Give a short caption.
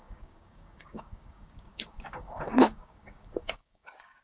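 Close-miked eating of soft cream cake from a metal spoon: a run of mouth clicks and smacks.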